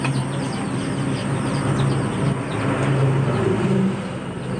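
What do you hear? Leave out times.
An engine running steadily.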